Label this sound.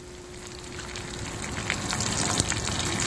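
air pistol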